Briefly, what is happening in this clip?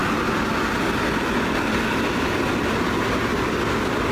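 Engine of a loaded Ford Canadian Military Pattern log truck running steadily under load, a loud continuous drone with road and chassis noise.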